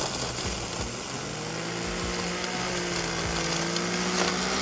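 Electric motor of a 3D-printed RC lawn mower spinning its cutting blades in tall grass: a steady whine that sags in pitch about a second in, as if loaded by the grass, then slowly climbs back up.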